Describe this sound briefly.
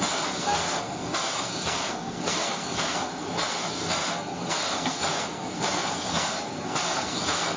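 A standing C11 steam tank locomotive hissing steam, the hiss swelling and fading in a regular pulse.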